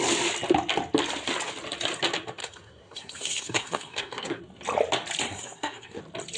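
Water splashing out of a plastic bucket onto a concrete floor, in repeated surges as the bucket is tipped and dipped.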